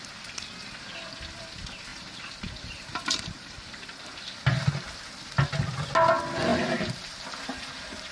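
Meat frying in oil in a large aluminium pot, a steady sizzle, with a few louder knocks and clatters in the middle as fried pieces are scooped out with a metal slotted ladle.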